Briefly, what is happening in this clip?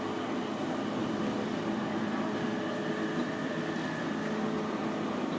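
Cabin running noise of a JR East E233 series 0 electric commuter train at speed: a steady rumble of the wheels on the rails with an even, steady hum underneath.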